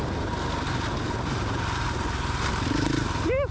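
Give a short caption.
Dirt bike engine running steadily under load as the bike rides a rocky desert trail.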